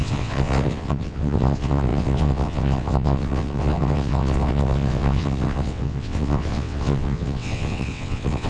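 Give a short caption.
Mountain bike ridden along a rooty dirt trail: the knobby tyres rumble over the ground and the bike rattles and clicks over bumps, with wind rushing on the camera microphone. A higher buzz comes and goes several times along the way.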